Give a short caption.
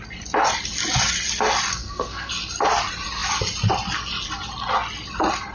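Thick moong dal halwa being stirred in a pan with a spatula as it cooks in ghee.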